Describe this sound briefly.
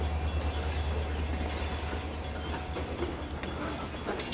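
N scale GP7 model diesel locomotive and its train of autoracks and boxcars running along the track.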